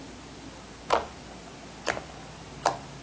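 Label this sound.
slime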